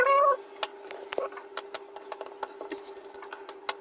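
A high, wavering voice-like sound ends about half a second in. After it come faint light taps and clicks of roti dough being worked and rolled on a kitchen counter, with a short run of quick rattling clicks near the end.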